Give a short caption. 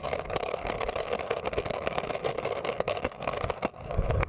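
Sector 9 longboard's urethane wheels rolling steadily over concrete, heard close up from a camera on the board: a continuous rolling rumble, with gusts of wind buffeting the microphone.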